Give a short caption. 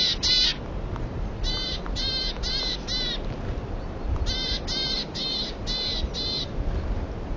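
A corvid calling loudly.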